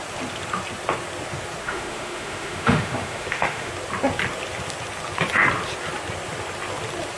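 Siberian husky puppies play-fighting, giving short high yips and squeaks, several scattered ones with the loudest about five and a half seconds in.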